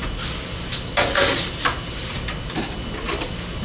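A few faint clicks and light knocks scattered over a few seconds: a lollipop mold being set into an open refrigerator.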